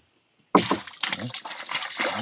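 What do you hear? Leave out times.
A couple of faint knocks.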